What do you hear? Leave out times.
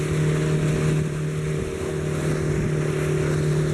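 Motorboat engine running steadily at speed, a constant low drone over the rush of water churning in the wake and wind on the microphone.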